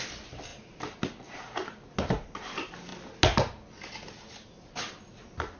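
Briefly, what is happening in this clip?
Plastic shrink wrap and foil card packs being torn, crumpled and handled as a sealed trading card box is opened: irregular crackling and rustling with scattered sharp clicks and knocks.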